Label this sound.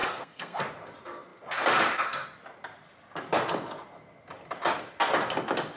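dog crate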